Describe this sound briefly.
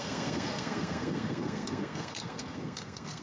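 Gusty wind rumbling on the microphone in open country.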